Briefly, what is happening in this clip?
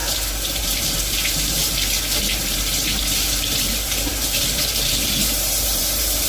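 Kitchen tap turned on and running steadily into a sink.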